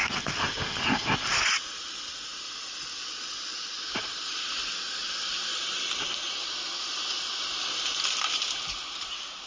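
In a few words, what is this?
buggy engine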